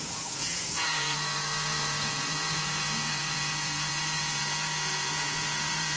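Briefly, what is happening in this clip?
Tormach PCNC 1100 CNC mill cutting a metal part under flood coolant during a roughing pass: a steady hiss of coolant spray over the steady whine of the spindle and cutter.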